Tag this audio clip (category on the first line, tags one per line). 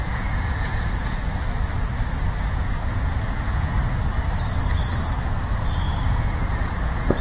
Soundscapes > Nature
alice-holt-forest
meadow
natural-soundscape
nature
phenological-recording
raspberry-pi